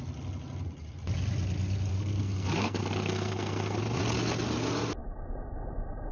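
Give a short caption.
Drag cars running hard down the strip, led by the TorqStorm-supercharged 1969 Chevrolet Nova, with its engine note climbing in pitch as it accelerates.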